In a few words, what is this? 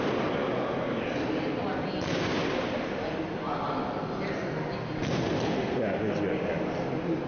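thud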